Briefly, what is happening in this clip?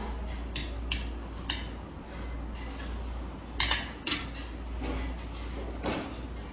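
Eating sounds close to the microphone: chewing, with scattered clicks of a metal spoon and chopsticks against a bowl.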